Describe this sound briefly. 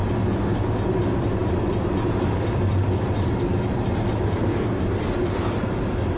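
CSX coal train's hopper cars rolling past, a steady loud rumble of steel wheels on rail with a thin steady whine.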